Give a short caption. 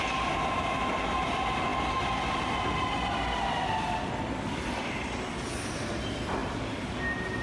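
81-722 'Yubileyny' metro train pulling into a station and slowing to a stop. A whine falls slowly in pitch as it brakes.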